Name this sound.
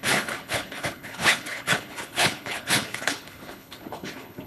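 saw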